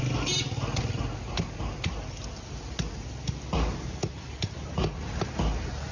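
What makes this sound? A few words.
knife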